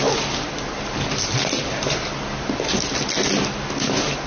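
Small knife slitting the plastic packing tape on a cardboard box: a handful of short, crackling rips of tape, with cardboard rustling under the hands.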